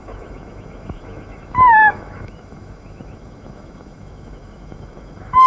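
A bird calls twice, about one and a half seconds in and again near the end: each call is a single short, loud, slightly falling note.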